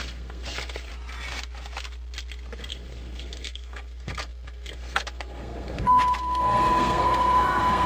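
Rustling and scattered clicks of papers and keys being handled in a car's driver's seat. About five and a half seconds in, a loud steady beep begins and runs on over a hiss, then cuts off abruptly.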